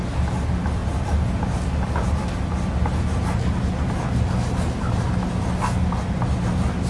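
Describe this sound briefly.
A pen and a pencil scratching on paper as people write and sketch, in faint scattered strokes over a steady low hum.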